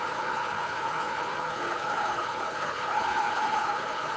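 Electric stand mixer's motor running steadily as its dough hook kneads bread dough, a whine whose pitch dips a little about two to three seconds in.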